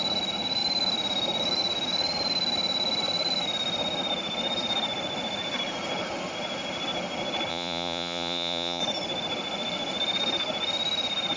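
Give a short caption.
Steady rush of airflow inside a glider cockpit in flight, with a thin high-pitched whistle that slowly wavers up and down in pitch throughout.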